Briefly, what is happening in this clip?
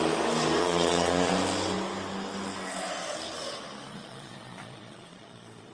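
Heavy diesel truck with a straight-pipe exhaust accelerating hard: the engine note climbs, drops and climbs again through several gear changes.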